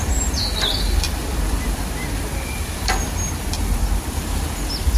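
Sausages and burgers sizzling on a gas barbecue grill, with a few sharp clicks of metal tongs against the grate as they are turned. Birds chirp a few short calls.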